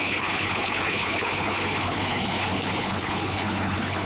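Sonalika DI 745 III tractor's diesel engine running steadily under load, driving a rotavator that churns a standing chilli crop into the soil.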